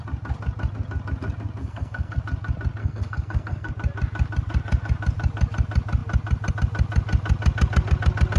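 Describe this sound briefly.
Kubota walk-behind tractor's single-cylinder diesel engine running under load while plowing, with a steady, rapid beat of firing pulses.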